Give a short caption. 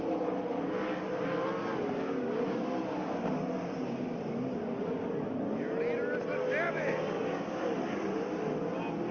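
Several winged sprint cars' V8 engines running hard in a race on a dirt oval, their pitch rising and falling continuously as the cars lap past and throttle on and off through the turns.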